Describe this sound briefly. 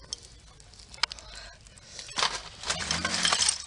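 Bonfire with a television set burning in it, crackling and popping, with sharp clicks and clinks of the set's glass cracking in the heat.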